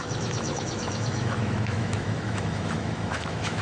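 A bird's rapid trill of short, high chirps in the first second, then scattered light taps of footsteps, over a low steady hum.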